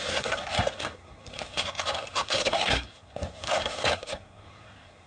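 Insulated screwdrivers and their plastic holder tray being handled: clicking and rattling in three bursts that stop about four and a half seconds in.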